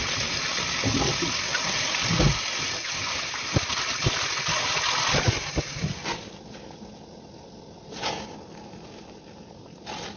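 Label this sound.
running water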